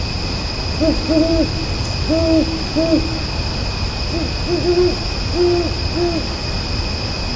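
An owl hooting faintly: two runs of short, low hoots, about five in each, the first starting about half a second in and the second about halfway through.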